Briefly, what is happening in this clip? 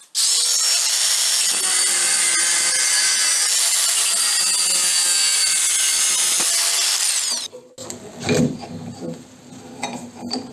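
Small grinder with a cut-off disc cutting into the knuckle of a brass door hinge held in a bench vise.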